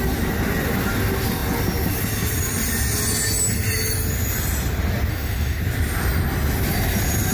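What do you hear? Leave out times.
Double-stack intermodal freight train rolling past: a steady rumble of steel wheels on the rails, with brief high-pitched wheel squeals coming and going several times.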